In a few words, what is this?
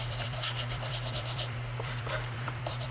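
ink blending tool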